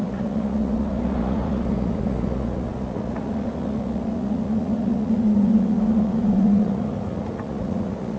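Truck engine and road noise heard inside the cab while driving, a steady drone that swells a little about five and a half seconds in.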